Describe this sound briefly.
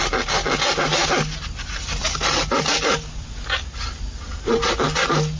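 Small hand saw cutting through a green bamboo stalk: rapid back-and-forth rasping strokes in several short bouts with brief pauses between them.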